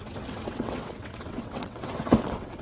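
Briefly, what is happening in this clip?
Plastic shipping bag crinkling and rustling in irregular bursts as it is handled and opened, ending with a jacket in a clear plastic bag being pulled out.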